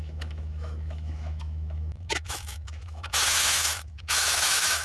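Ratchet working on the 10 mm bolts on a Ford F-150 3.7L V6's water pump: a few light clicks, then two even bursts of ratcheting about a second apart in the second half, over a steady low hum.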